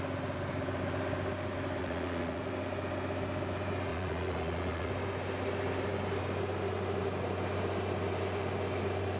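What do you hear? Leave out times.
Komatsu GD505A motor grader's diesel engine running steadily under load as the machine grades the gravel road.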